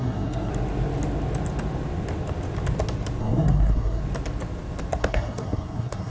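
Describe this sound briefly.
Computer keyboard typing: irregular runs of keystrokes as words are entered into a spreadsheet, over a low steady background rumble.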